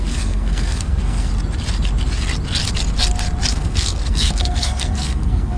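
A bundled green-leaf basting brush rubbed quickly back and forth over the skin of a whole spit-roasted chicken, making a rapid run of scratchy swishing strokes that is densest in the middle. The strokes are basting the roasting chicken with a marinade.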